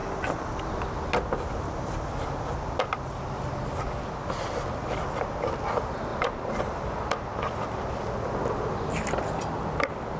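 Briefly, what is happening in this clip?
Hands rubbing spices into raw lamb chops on a wooden cutting board: scattered sharp taps and clicks over a steady low background noise.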